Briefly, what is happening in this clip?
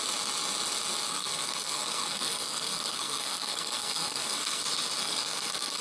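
MIG welding arc crackling and sizzling steadily through a continuous bead.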